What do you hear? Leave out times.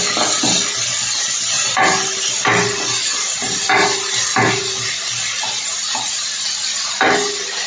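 Sliced onions sizzling gently in ghee in a stainless steel kadai, stirred with a wooden spatula. The spatula knocks and scrapes against the pan irregularly.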